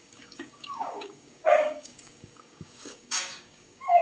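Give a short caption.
A dog barking.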